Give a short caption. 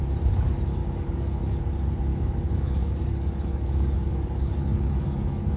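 Route bus engine and cabin noise heard from inside the bus: a steady low hum.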